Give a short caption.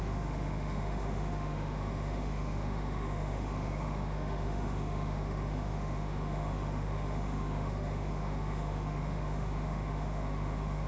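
Cessna 150's Continental O-200 four-cylinder engine and propeller running at low power while taxiing, heard inside the cabin as a steady drone.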